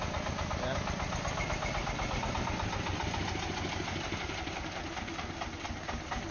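The radiator-cooled diesel engine of a homemade mobile circular-sawmill vehicle runs steadily with a fast, even firing beat as the vehicle is driven slowly, and it grows slightly fainter toward the end.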